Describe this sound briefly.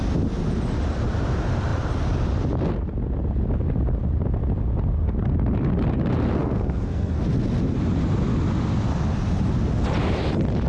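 Wind rushing over the microphone from a moving vehicle on the highway, over a steady low rumble of road and engine.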